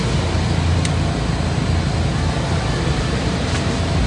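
A steady low mechanical rumble, with a short click about a second in.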